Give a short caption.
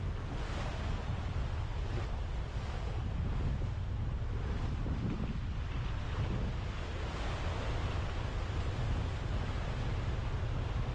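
Wind buffeting the microphone with a steady low rumble, over the rushing and splashing of seawater at the bow of a brigantine under sail.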